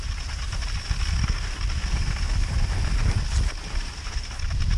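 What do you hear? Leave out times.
Wind buffeting the microphone while moving on skis, a loud uneven low rumble that swells and dips.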